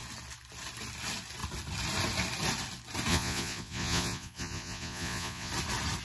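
Clear plastic bag crinkling and rustling as it is handled and opened to pull out a satin bonnet, in irregular bursts that die away near the end.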